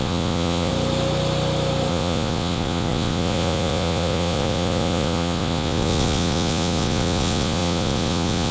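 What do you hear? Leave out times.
Miller Bobcat engine-driven welder-generator running steadily, its pitch dipping briefly a few times, with the crackle of a stick-welding arc on steel pipe.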